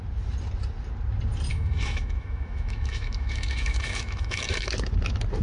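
Small plastic zip bag of wire connectors handled: the bag crinkles and the loose plastic parts inside rattle, with two sharp clicks near the end, over a low steady rumble.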